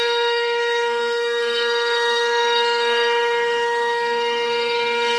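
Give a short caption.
Sentry 15V2T outdoor warning siren sounding at full speed: a loud, steady two-tone chord that holds its pitch without rising or falling.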